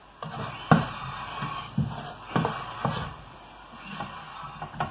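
A spoon scraping and knocking against a stainless steel mixing bowl as dough is scooped out, with a series of sharp knocks roughly a second apart and a quick cluster of them near the end.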